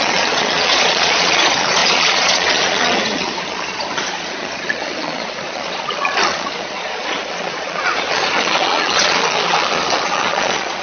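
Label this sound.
stream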